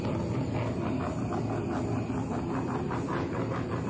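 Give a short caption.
Handheld torch burning with a steady hissing flame as it is played over wet poured acrylic paint, with faint irregular crackles.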